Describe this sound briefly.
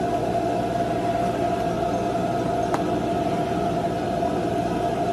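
A steady machine drone inside a food trailer, holding one constant mid-pitched whine without any change, with a few faint clicks from items being handled at the counter.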